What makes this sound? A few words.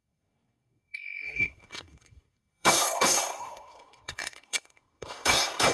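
pistol shots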